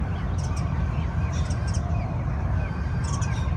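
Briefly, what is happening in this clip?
Morning bird chorus: many birds chirping and calling over one another, with short trills and whistles throughout. A steady low rumble sits underneath.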